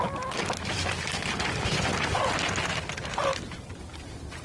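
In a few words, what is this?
chicken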